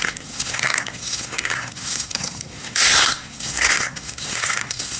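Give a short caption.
Soap being crushed.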